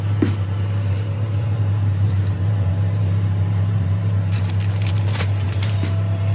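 A steady low mechanical hum from a running kitchen appliance, with scattered crinkles and light clicks of plastic wrap being handled as cheese slices are laid on a bun, most busily about four and a half seconds in.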